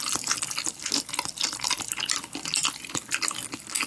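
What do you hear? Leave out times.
Close-miked eating sounds: wet chewing of mouthfuls of an egg-and-cheese-topped rice dish, with a knife and fork clicking and scraping against the plate as it is cut.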